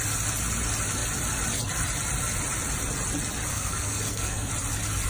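Garden hose running a thin stream of water onto a wooden deck: a steady splashing hiss.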